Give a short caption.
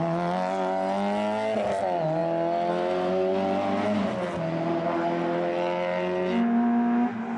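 Historic rally cars driven flat out one after another on a tarmac stage, among them a VW Beetle and an Opel Corsa.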